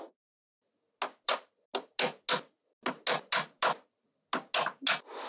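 Magnetic balls snapping together one by one: about a dozen sharp clicks in three quick runs, starting about a second in, with a soft rustle near the end.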